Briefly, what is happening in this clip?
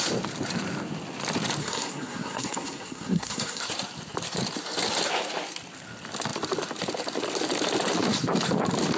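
Bicycle ridden over a rough dirt trail.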